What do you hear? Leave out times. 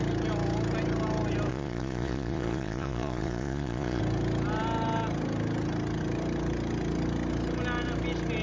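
A small engine running steadily at an unchanging speed, loud and even throughout, with voices heard over it.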